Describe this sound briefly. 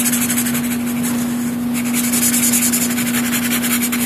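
Felt-tip marker rubbing back and forth on paper, colouring in with quick strokes and a few brief pauses. A steady low hum runs underneath.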